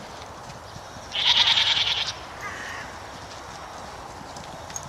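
A horse whinnying once: a loud, high, quavering call about a second long, starting about a second in.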